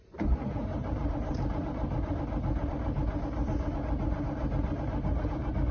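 1949 Ford Prefect's sidevalve four-cylinder engine being cranked on the starter motor for about six seconds without catching, then the starter is released.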